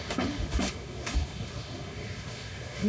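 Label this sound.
tortillas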